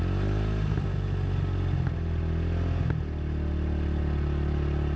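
Yamaha YZF sport bike with an aftermarket Devil exhaust, its baffle out, revved up from idle over about a second. The engine is held steady at about 4,600 rpm for a stationary sound-level test, then drops back to idle near the end.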